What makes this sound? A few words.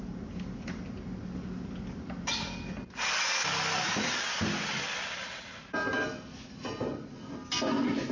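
power tool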